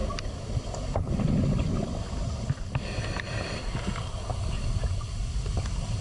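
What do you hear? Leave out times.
Muffled, steady low rumble of a strong spring current rushing past, heard underwater through a GoPro's waterproof housing, with a couple of faint clicks.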